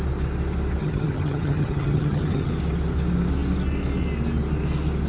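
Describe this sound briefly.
Diesel truck engine running steadily, a constant low rumble heard from inside the cab.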